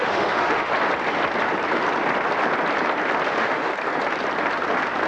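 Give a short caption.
A roomful of people applauding steadily.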